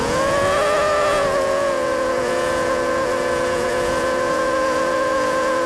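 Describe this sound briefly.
Electric motors of a small FPV remote-control aircraft whining in flight.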